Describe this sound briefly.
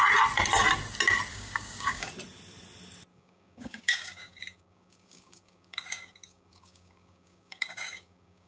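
Pine nuts frying in oil in a pan, a steady light sizzle.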